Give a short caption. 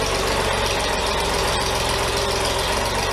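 Oliver OC46 crawler tractor's engine running steadily.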